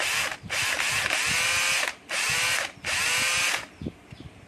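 Red cordless drill's motor run in four short trigger pulls, the first two about a second long and the last two shorter. Each one spins straight up to full speed with a whine and cuts off quickly. The drill has lost its variable speed control but its brake still works.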